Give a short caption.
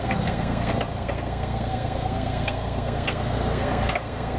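Mini excavator's diesel engine idling steadily.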